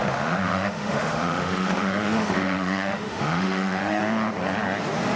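85cc two-stroke motocross bike engine revving hard, its pitch dipping briefly a few times as the throttle is rolled off or a gear changes, then climbing again under acceleration.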